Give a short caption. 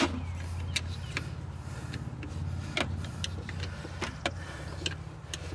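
Scattered sharp metallic clicks and clinks of a wrench working the brake line fittings on a car's brake master cylinder, over a steady low hum.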